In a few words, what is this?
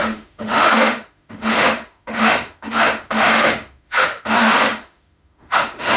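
plaster trowel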